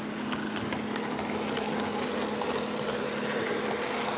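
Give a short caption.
Running noise of an HO-scale model train car rolling along the track, picked up by a microphone riding on the car, with faint clicks.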